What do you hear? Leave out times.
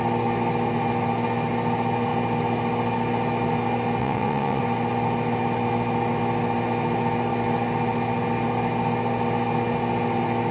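Front-loading washing machine spinning its empty drum fast: a steady motor whine with a constant rush from the drum, holding at one speed throughout.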